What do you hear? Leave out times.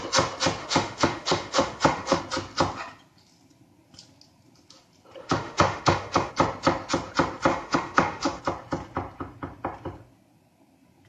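Knife chopping fresh parsley on a wooden cutting board.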